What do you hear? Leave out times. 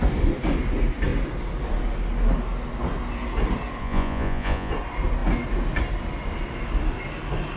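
Passenger train moving through the station over pointwork.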